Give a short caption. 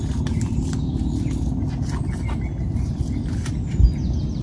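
Outdoor ambience.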